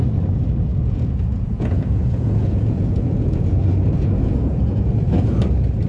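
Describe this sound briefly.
Running noise of 102-year-old Sydney P-class tram 1497 heard on board: a steady low rumble from the wheels and running gear, with a few sharp clicks.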